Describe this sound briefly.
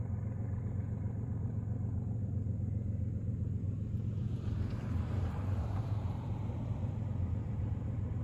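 GE diesel locomotives (an ES44DC and a D9-44CW) of an approaching freight train rumbling low and steady, throttled back to idle as the train slows.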